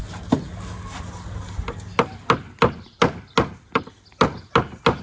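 Garden secateurs snipping through a raw sturgeon's fins: a single sharp click just under half a second in, then a quick, even series of crisp snips, about three a second, from about two seconds in.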